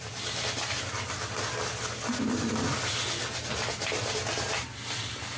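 Vie-Long Lord Randal shaving brush being worked over a lathered, bearded face: a faint, soft scratchy swishing of bristles on skin.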